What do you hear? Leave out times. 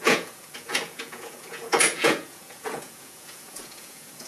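Scattered knocks and clatters of hard objects being handled, as when rummaging through tools.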